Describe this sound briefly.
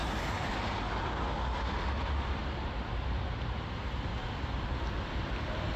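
Wind buffeting the microphone outdoors: an uneven low rumble under a steady rushing noise.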